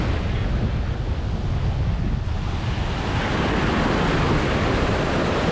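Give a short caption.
Ocean shore-break waves breaking and washing up over sand and reef rock, the rush of white water swelling and easing as each wave comes in, with wind buffeting the microphone.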